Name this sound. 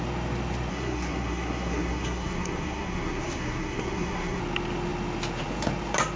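kitchen utensils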